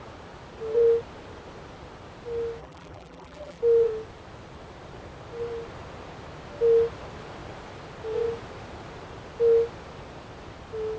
A couple or more fire-bellied toads (Bombina bombina) singing during a windy day. Recorded with Olympus LS-10.